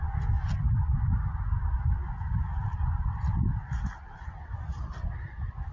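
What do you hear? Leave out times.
Wind buffeting the microphone in gusts, over light crackling steps on dry grass.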